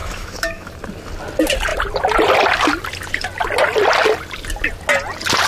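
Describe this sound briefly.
A small metal cup dipped into shallow lake water and scooped, sloshing and splashing.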